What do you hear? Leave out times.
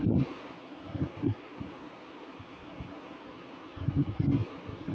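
A few short, dull low thumps over faint steady background noise.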